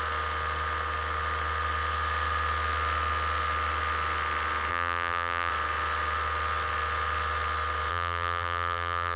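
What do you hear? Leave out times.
Paramotor engine and propeller running steadily in flight, an even drone with a high steady whine.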